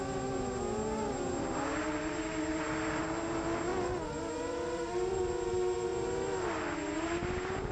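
FPV quadcopter's electric motors and propellers whining as it flies, the pitch dipping and climbing back twice with throttle changes, with bursts of rushing wind from the fast flight.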